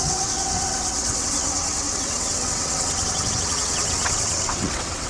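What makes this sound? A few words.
cicada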